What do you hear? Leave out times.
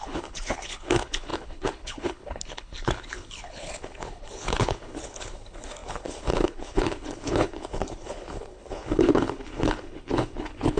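Close-miked mouthfuls of crushed ice being bitten and chewed: a dense, continuous run of sharp crunches.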